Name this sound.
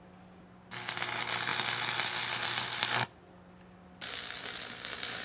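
arc welder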